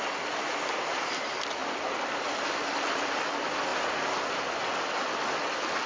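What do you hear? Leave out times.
Passenger ferry under way: a steady rush of water and wind on the microphone, with a faint low hum that comes and goes.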